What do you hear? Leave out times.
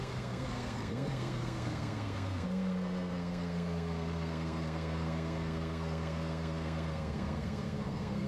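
Yamaha MT-09 three-cylinder motorcycle engine in a kartcross car.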